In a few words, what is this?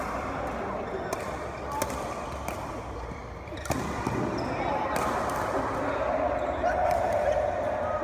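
badminton racket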